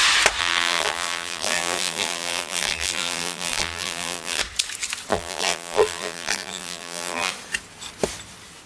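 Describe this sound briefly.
Hatchet chopping and splitting wood into kindling on a stump block.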